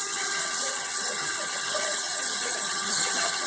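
Cordless drill running steadily at low speed, driving a screw through a tweeter's plastic backing plate into a door panel, with a continuous motor whine and a ratcheting gear sound.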